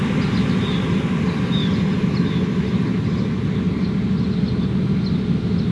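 Electricity generators running during a power cut, a steady low hum.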